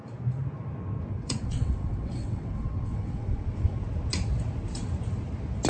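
Hand cutters snipping through the steel wire of wire fencing: a few sharp snaps, the loudest near the end.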